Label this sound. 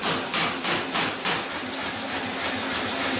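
power hammer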